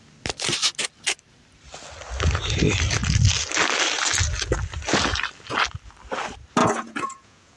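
Footsteps crunching and scuffing over dry dirt and dead twigs, coming closer. A few sharp clicks come in the first second and a half.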